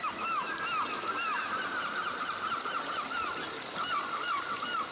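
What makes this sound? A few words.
birds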